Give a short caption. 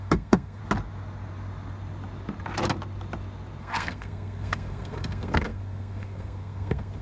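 Plastic door-sill trim being pried off with a screwdriver.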